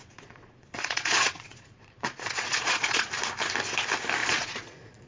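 Paper crinkling and crumpling in the hands as it is pulled off a wrapped fidget spinner. There is a short burst about a second in, then a longer stretch of crackling from about two seconds to nearly five.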